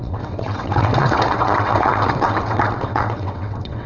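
Audience applause, building about a second in and dying away near the end, fairly faint under the hall's room tone.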